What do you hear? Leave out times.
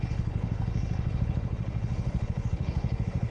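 Yamaha MT-15's single-cylinder engine running steadily while the motorcycle is ridden slowly over a broken, gravelly road.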